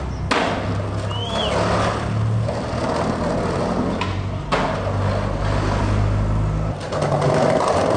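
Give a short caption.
Skateboard wheels rolling over concrete paving, with several sharp clacks of the board popping and landing.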